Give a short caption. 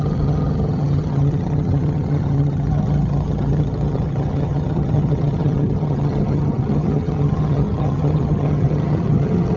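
BMW R1250 GS boxer-twin motorcycle engine running under way on a dirt track.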